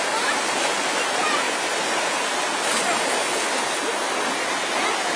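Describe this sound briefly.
Water rushing steadily down a rocky cascade into a river pool.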